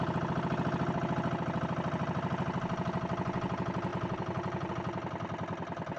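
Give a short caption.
A small engine running loud and steady.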